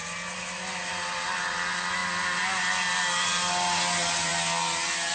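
An engine running at a steady, high pitch, growing gradually louder as it approaches, then cut off abruptly at the end.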